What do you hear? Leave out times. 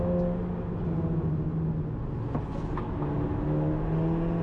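Inside the cabin, a tuned VW Golf 7.5 GTI Performance's 2.0-litre turbocharged four-cylinder (EA888.3) engine pulls hard on track.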